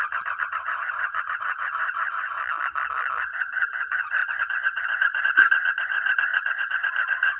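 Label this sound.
frog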